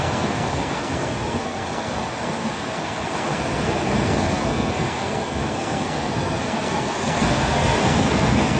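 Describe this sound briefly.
Calm sea surf, a steady rush of waves mixed with wind on the microphone.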